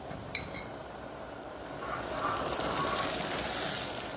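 A besan roti sizzling on a hot tawa, the hiss swelling for a couple of seconds as a spatula presses it down. A short metal clink of the spatula on the tawa comes about half a second in.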